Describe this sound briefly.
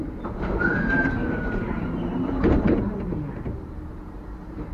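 TW6000 tram standing at a stop: scattered clicks and knocks.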